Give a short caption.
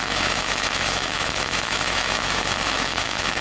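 Flux-cored arc welding with Lincoln NR232 .068 self-shielded wire from an LN25 wire feeder.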